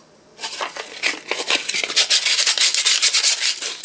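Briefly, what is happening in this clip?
Scattered clicks and light metallic knocks as the ball bearings are pushed out of a polyurethane skateboard wheel with a rod and set down on a wooden bench.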